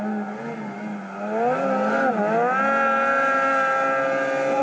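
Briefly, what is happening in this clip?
A snowmobile engine revving under throttle.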